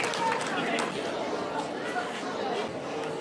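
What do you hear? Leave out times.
Indistinct chatter of skaters and spectators in a large hall.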